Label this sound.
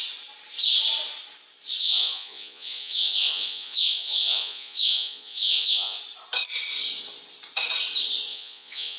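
bird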